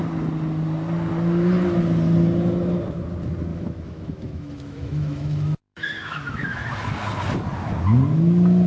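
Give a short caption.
Rally car engines on a tarmac stage.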